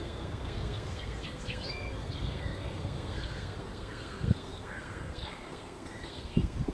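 Low steady rumble of a Eurocopter EC135 rescue helicopter starting up, its main rotor turning slowly, with small birds chirping over it and a single low thump about four and a half seconds in.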